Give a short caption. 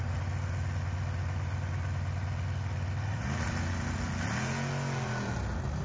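Drag-race car engines idling loud and steady at the starting line.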